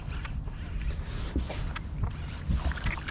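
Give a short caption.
Water lapping and slapping against a fishing boat's hull, with irregular low thumps and a few short knocks.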